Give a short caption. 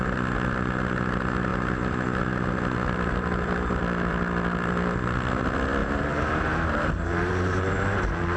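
2010 Aprilia RSV4 Factory's V4 engine at racing revs, heard from a camera on the bike with wind rush. The revs rise, fall through downshifts, hold fairly steady through a long stretch.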